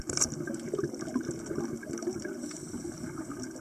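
Underwater sound picked up by a camera while diving: a steady watery rush with fine crackling ticks throughout.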